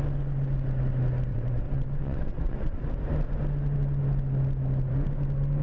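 Turbocharged 1.8 Zetec four-cylinder engine of a Ford Fiesta XR2i heard from inside the cabin at speed, a steady engine drone over road and wind noise. Its pitch dips briefly about one and a half seconds in and shifts again near the end.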